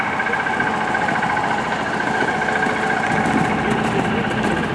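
A steady mechanical hum with a few steady whining tones, like an engine idling.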